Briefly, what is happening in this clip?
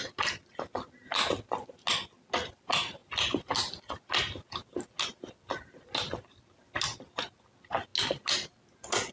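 Close-miked eating sounds.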